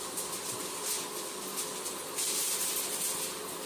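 Sheets of drawing paper rustling as they are handled, loudest for about a second some two and a half seconds in, over a steady machine hum.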